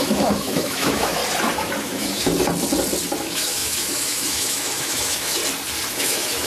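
Tap water running steadily into a stainless steel basin in a sink, the stream splashing on the metal and water.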